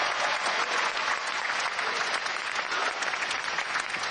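Audience applauding: many hands clapping together in a dense, steady clatter.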